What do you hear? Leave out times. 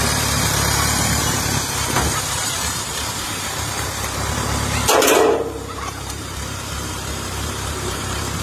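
Farm tractor engine idling steadily with a low hum.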